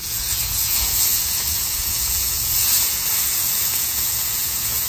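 Chuck eye steaks sizzling on a hot, oiled flat-top griddle. The hiss starts suddenly as the first steak goes down and then runs steadily while the second is laid beside it.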